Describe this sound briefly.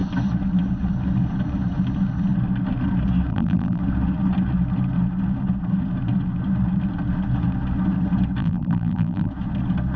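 Steady loud rumble of a 15-inch gauge steam locomotive and its train running along the line, heard close up from the cab side.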